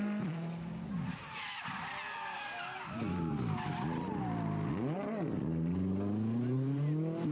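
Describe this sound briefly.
Rally cars driven flat out, one pass after another. Engines rev up steeply through the gears with quick shifts, over tyres skidding on the loose road surface.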